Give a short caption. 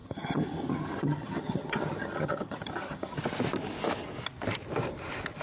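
Irregular knocks and taps, about a dozen spread unevenly.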